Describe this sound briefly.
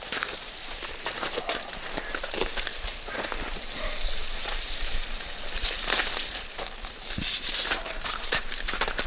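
Garden hose spraying water onto a foal's coat and the gravel around it: a steady hiss and spatter, broken by scattered short crunches of hooves shifting on the gravel.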